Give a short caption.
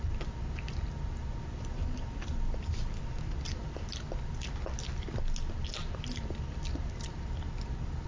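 A child chewing candy, with faint, irregular crunchy clicks from the mouth.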